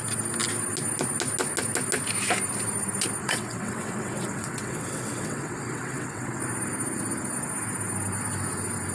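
A quick run of about ten sharp clicks and taps in the first few seconds, then only a faint steady high insect buzz.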